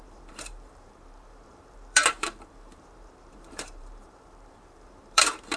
Sound effects > Objects / House appliances
A tin valentine's day chocolate box open and close.